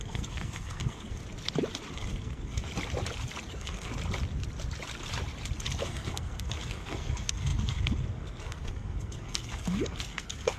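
Water splashing and sloshing in the shallows of a stream as a hooked trout is brought in by hand, with many short crackles and splashes over a steady low rumble of wind on the microphone.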